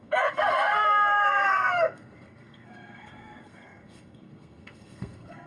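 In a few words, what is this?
rooster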